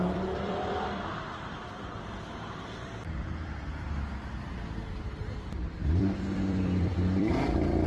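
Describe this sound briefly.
Several performance cars accelerating hard one after another, including a Mercedes-AMG roadster and an Audi hatchback: each engine note climbs in pitch, drops at gear changes and climbs again.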